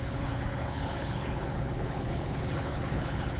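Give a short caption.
Two EMD SD70ACe/BB diesel-electric locomotives approaching at the head of a freight train: a steady engine drone that grows gradually louder.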